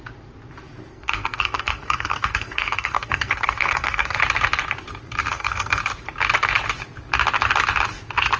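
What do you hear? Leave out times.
Typing on a Keychron Q11 split mechanical keyboard: fast runs of keystrokes.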